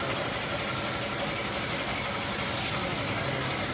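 Freshly overhauled Toyota 2C four-cylinder diesel engine running steadily at idle, heard under an open bonnet as a low engine note with a strong steady hiss over it.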